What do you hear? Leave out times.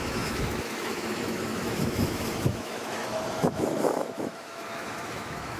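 2005 GMC Sierra 2500HD's Vortec gasoline V8 idling steadily, with a thin steady whine over the idle.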